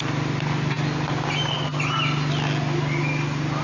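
Outdoor forest ambience: short, high bird chirps scattered over a steady low hum, with a couple of sharp clicks in the first second.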